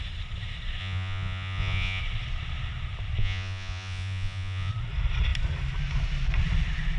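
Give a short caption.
Wind buffeting the camera microphone as a tandem paraglider comes in low to land.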